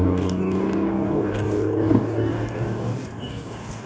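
A steady low mechanical hum, like a motor running, with one sharp knock about two seconds in, after which the hum fades away.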